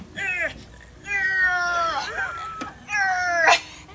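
A woman's strained, whining cries of effort as she struggles to lift a heavy lawn mower: three drawn-out vocal sounds that fall in pitch, the middle one the longest.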